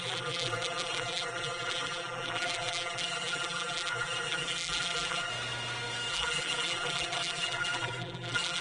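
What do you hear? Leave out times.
Bandsaw running and cutting a thin strip of laminated fiberglass tape to trim its edges.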